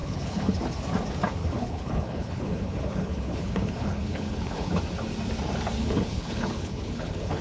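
Escalator running: a steady low rumble and hum with light clattering of the moving steps. The sound drops out for an instant near the end.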